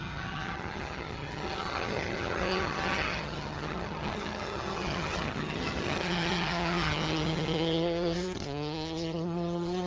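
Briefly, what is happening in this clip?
Rally cars at speed on a tarmac stage road, engines revving high and dropping sharply with quick gear changes. Among them is a Citroën C3 Rally2 with its turbocharged 1.6-litre four-cylinder.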